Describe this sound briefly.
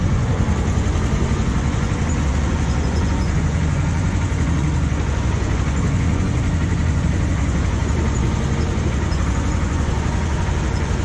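Ursus C-330M tractor's two-cylinder diesel engine running steadily.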